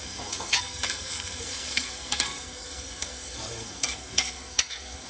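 After a moment of silence at the start, shredded cabbage and meat sizzle steadily on a flat-top griddle while two metal spatulas toss and scrape them, with frequent sharp clicks of steel on the griddle plate.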